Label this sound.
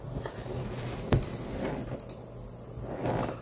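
room tone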